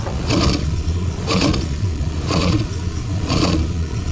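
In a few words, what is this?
clock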